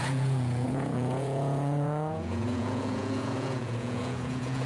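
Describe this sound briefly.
Rally car engines revving hard as the cars drive a special stage, pitch climbing under acceleration and dropping at each gear change or lift, again and again throughout.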